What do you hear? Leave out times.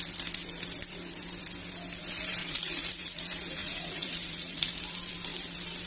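Mutton seekh kebabs sizzling and crackling in hot coconut oil on a non-stick tawa.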